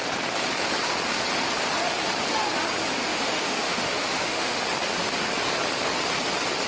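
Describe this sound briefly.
Heavy rain pouring steadily with floodwater running over the road, an even, unbroken hiss.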